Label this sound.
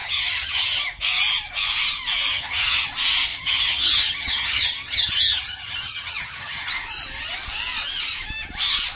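parakeet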